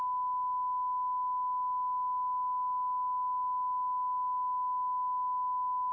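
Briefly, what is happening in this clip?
Steady 1 kHz line-up reference tone recorded with the colour bars at the head of a videotape master.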